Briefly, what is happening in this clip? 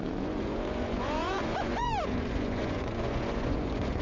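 KTM 690 SMC R single-cylinder engine running through a LeoVince aftermarket exhaust, pulling hard under acceleration.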